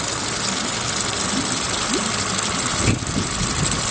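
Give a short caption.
Boat engine running steadily.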